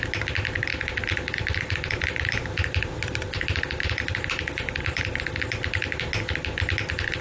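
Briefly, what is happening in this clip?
Jris65 custom mechanical keyboard being typed on quickly and continuously: KTT Cabbage switches lubed with 205g0, in a POM plate with foam, under PBT keycaps, giving a dense run of key clacks. There are a few brief pauses.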